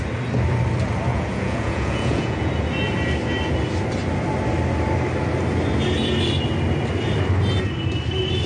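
Steady road-traffic rumble with vehicle horns sounding now and then, and a single knock near the end.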